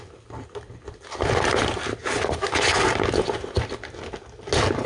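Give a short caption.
Kite canopy fabric and bladder being handled and pushed about: irregular crinkling and rustling in stretches, broken by a short silent gap.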